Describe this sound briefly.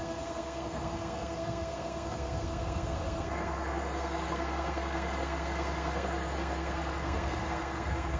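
Kubota rice combine harvester running steadily while it unloads threshed paddy through its discharge spout, a constant machine hum with several steady tones.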